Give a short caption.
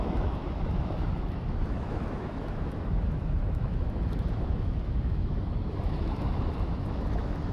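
Steady wind buffeting the microphone, a low, unsteady rumble with a hiss above it and no other distinct event.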